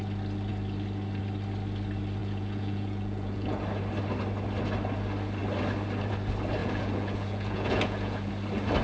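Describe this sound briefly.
AEG 8000 Series Lavamat washing machine tumbling a wet wash load. Its drum motor starts with a steady hum at the outset, and wet laundry and water slosh and thud in the drum.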